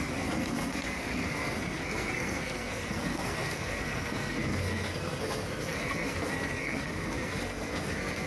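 A vehicle running: a steady rumbling noise with a high, wavering whine over it.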